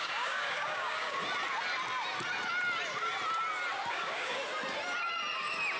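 Many children shouting and cheering at once, a dense, steady mix of high voices. Under it are the footsteps of a child running on the wooden court.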